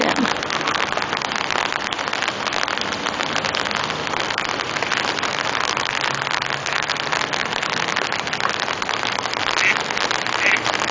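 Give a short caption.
Rain pattering on an umbrella held over the microphone: a dense, steady patter of drop hits throughout.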